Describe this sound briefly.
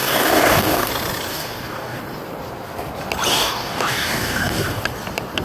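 Electric RC monster truck (Redcat Blackout XTE on a 3S brushless setup) running over dry grass.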